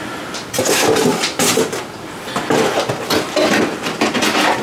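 Styrofoam packing blocks being handled in a cardboard shipping box: irregular squeaks, rubs and light knocks.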